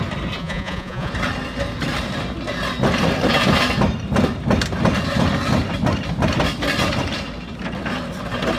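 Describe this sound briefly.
Hydraulic demolition excavators at work on a concrete bridge.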